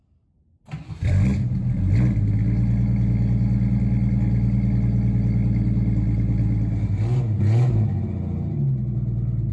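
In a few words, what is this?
car engine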